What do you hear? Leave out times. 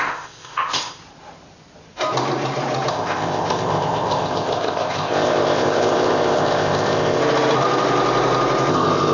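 Bernina sewing machine stitching a seam through cork fabric.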